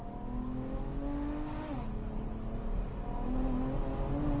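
BMW F80 M3's single-turbo S55 straight-six pulling hard, heard from inside the cabin: the revs climb, drop sharply at a gear change about two seconds in, then climb again.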